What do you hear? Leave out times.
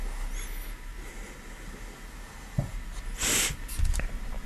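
Paintbrush bristles rubbing and dabbing on a stretched canvas as dark acrylic paint is blocked in, a faint scratchy brushing.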